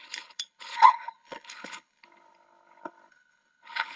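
Plastic spoon clicking and scraping against the applesauce container as food is scooped, with a short high squeak about a second in.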